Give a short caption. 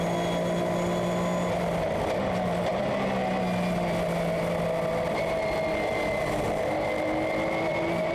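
Porsche 911 race car's flat-six engine running hard at racing speed, its pitch stepping down and climbing again over and over as it shifts gears through the corners.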